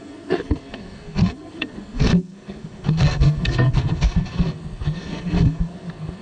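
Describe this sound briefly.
Muffled underwater knocks and sloshing as water moves against the plastic food container that houses the camera.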